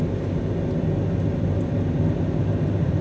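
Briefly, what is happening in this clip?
Steady low rumble of a car's engine and tyres heard from inside the cabin while driving.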